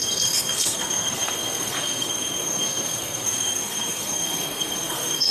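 Insects calling steadily in the forest, a continuous high-pitched trill made of two steady tones, with a few short falling chirps near the start and again near the end.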